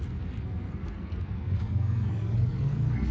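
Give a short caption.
Road traffic: a steady low rumble of cars going by.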